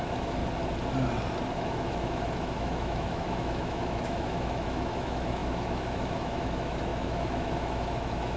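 Steady mechanical hum with a low rumble underneath, unchanging throughout.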